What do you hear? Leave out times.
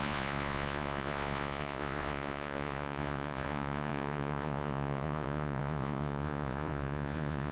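An aircraft flying overhead.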